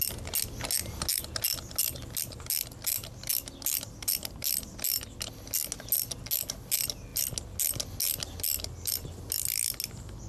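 Socket ratchet clicking in short, quick strokes, about three a second, as a new spark plug is wound into the cylinder head, with a longer run of clicks near the end.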